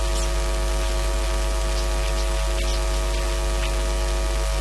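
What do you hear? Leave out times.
Steady electrical mains hum with a buzz of many fixed tones over a constant static hiss.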